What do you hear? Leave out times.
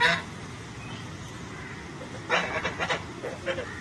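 Domestic poultry giving harsh, honking calls in three bouts.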